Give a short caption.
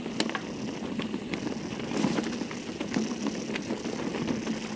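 Mountain bike riding down a dirt trail: steady rumble of tyres on dirt and loose rock, with frequent small clicks and rattles from the bike over bumps.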